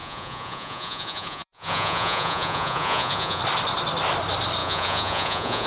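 A high-pitched chorus of calling insects, a steady, rapidly pulsing chirr. About one and a half seconds in it cuts out briefly and comes back louder, with a few soft rustles of vegetation.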